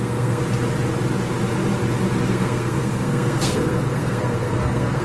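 Steady machine hum from a running electric motor, with one sharp click about three and a half seconds in.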